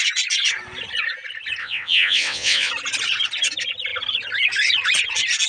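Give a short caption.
Budgerigars chattering and squawking without a break, a dense mix of rapid chirps and harsh calls.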